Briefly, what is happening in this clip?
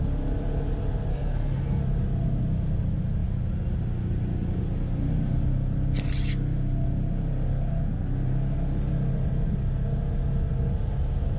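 Polaris Ranger 1000 side-by-side's twin-cylinder engine running at a steady pitch as it drives off-road.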